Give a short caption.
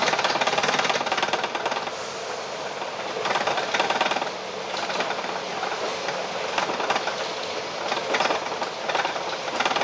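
Interior of a Volvo Olympian double-decker bus on the move.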